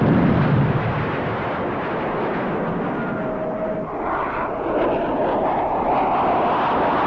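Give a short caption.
Jet noise of an F-4 Phantom II flying past overhead.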